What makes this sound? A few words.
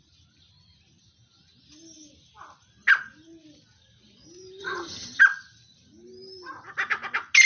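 pigeon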